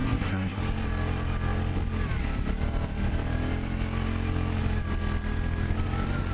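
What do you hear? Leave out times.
ATV engine running under way over rough grass, heard close from on board. Its pitch wavers up and down with the throttle.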